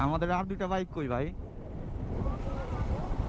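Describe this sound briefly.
Steady wind rush over the camera microphone on a motorcycle ride at speed, mixed with road and engine noise.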